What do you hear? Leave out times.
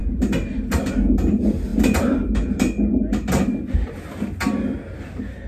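Freestanding steel dip bars clicking and creaking irregularly as they take a man's weight through repeated dips.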